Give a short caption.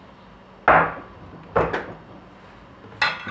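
A glass jar of loose tea being handled on a stone counter: a short scrape of the jar lid, a sharp glass knock (the loudest sound), a lighter knock.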